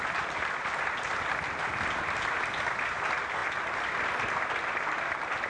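A crowd of guests applauding with steady, dense clapping.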